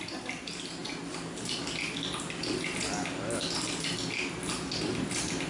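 Water running and splashing, with irregular crackles and gurgles over a steady rushing hiss.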